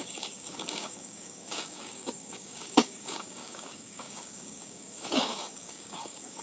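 Oil palm fruit bunches thudding as they are speared and thrown up into a pickup's cargo bed: a few sharp thumps, the loudest about two and a half seconds in, another about five seconds in. Under them, a steady high-pitched drone of insects.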